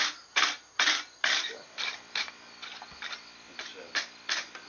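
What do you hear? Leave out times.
Wire brush scrubbed back and forth across the steel of a froe eye on the anvil, cleaning off scale around the weld area before forge welding.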